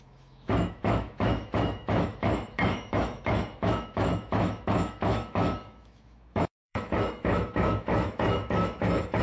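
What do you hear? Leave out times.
A hand-held stone repeatedly pounding dried salted beef against a porous stone slab, crushing it into shredded machaca.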